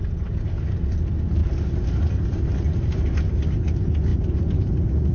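Jet airliner on the runway after landing, heard from inside the cabin: a loud, steady low rumble of the engines and wheels.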